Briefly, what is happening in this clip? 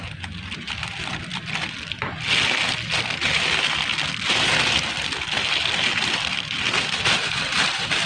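Thin plastic sheet crinkling and rustling in the hands as spiced grated coconut is pressed around skewered beef, with occasional light clicks of a metal spoon against the bowl.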